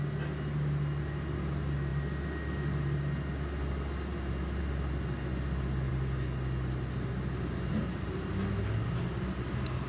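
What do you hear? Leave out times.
Tatra T3 tram running, heard from inside the passenger cabin: a steady rumble of wheels on rails and running gear.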